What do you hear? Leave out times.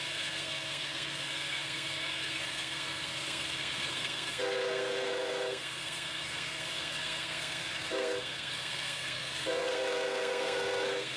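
Florida East Coast Railway diesel locomotives rumbling steadily as they pass close by. The chime air horn sounds a long blast, a short one and a long one, finishing the long-long-short-long grade-crossing signal, and the engine drone carries on as the train rolls past.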